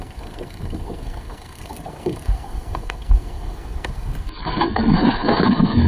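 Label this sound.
fish splashing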